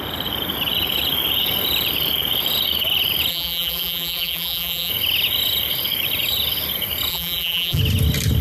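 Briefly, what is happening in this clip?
Night insects chirping in quick repeated trills over a steady high-pitched hiss.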